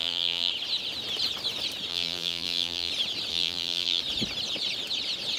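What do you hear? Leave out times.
A crowd of young chicks peeping nonstop in a dense, high chorus.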